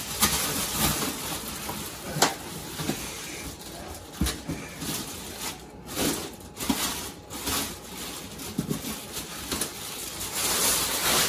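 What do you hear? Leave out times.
Rustling and scraping of styrofoam and plastic packaging as hands dig the bust's base out of its shipping foam, with a few sharp knocks.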